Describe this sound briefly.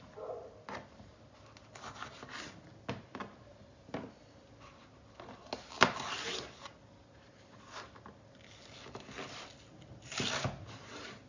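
Fresh red peppers being cut and pulled apart by hand on a plastic cutting board: scattered crisp snaps, tearing and light knocks on the board.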